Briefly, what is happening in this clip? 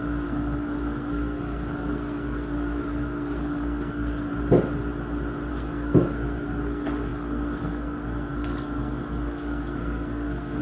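Steady droning hum of a running household appliance.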